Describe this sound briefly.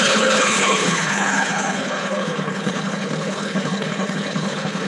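Kenwood Chef stand mixer's motor switched on and running with a steady whine.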